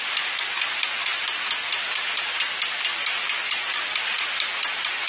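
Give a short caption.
Mechanical wind-up kitchen timer running down, its clockwork escapement giving a fast, perfectly even, faint ticking.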